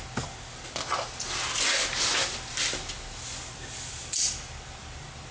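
Hands handling electrical wires and connectors at a terminal strip: a few short rustles and light clicks, with one sharp click about four seconds in, over a faint low hum. The warning buzzer is silent.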